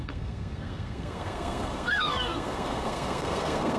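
Gentle sea surf that grows louder toward the end, with a gull giving one short call about two seconds in.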